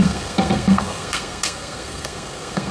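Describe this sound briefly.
Eggs cracked one after another into a simmering clay tagine.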